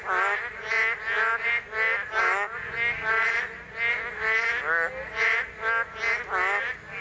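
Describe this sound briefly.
A chorus of boreal digging frogs (맹꽁이, Kaloula borealis) calling in a rain pool.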